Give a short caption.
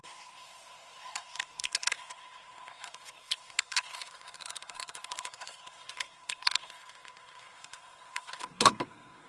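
Small metallic clicks and rattles of a hand nut driver backing out 7 mm screws from a dashboard screen's metal mounting bracket, with a few louder sharp clicks.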